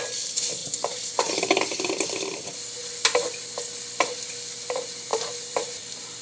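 Minced garlic sizzling in hot oil in a metal wok, with a wooden spatula stirring and tapping against the pan every half second or so. The stirring turns into a brief stretch of scraping in the second and third seconds.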